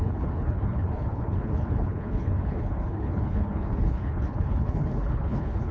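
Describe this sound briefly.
A car driving along at a steady pace: a constant low rumble of engine and tyre road noise.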